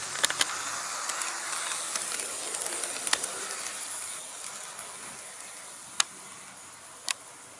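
HO-scale model train, an EF81 electric locomotive hauling Koki 50000 container flat wagons, running on the track close by. It makes a steady rushing rumble of wheels and motor that starts suddenly and fades after about five seconds, with a few sharp clicks.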